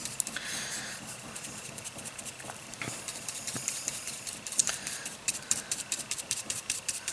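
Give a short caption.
Stiff dry brush working paint through a thin plastic stencil onto paper: soft scratchy brush strokes.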